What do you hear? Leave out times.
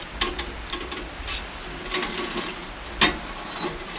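Wood campfire crackling.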